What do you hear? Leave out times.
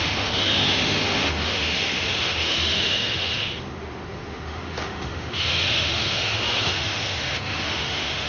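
A toy remote-control excavator's small electric motors and plastic gearboxes whirring as it drives on its tracks and works its arm.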